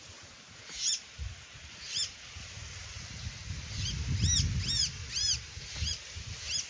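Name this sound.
bird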